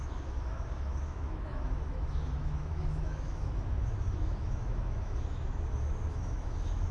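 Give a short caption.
Ambience of a light-rail tram platform.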